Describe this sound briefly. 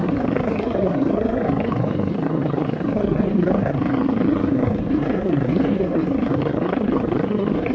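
Airbus (Eurocopter) UH-72A Lakota helicopter hovering low, its twin turboshaft engines and rotors running at a steady, even level with no change in pitch or loudness.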